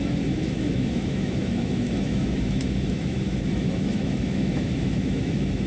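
Steady low rumble of a jet airliner in flight heard from inside the passenger cabin: engine and airflow noise.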